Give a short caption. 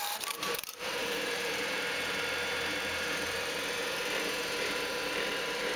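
Pfaff 3338 industrial bartack sewing machine running, a steady mechanical whir of its motor and stitching mechanism.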